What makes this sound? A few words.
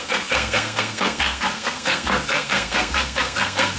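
felting needle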